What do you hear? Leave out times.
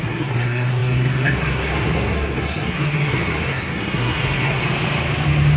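Street traffic.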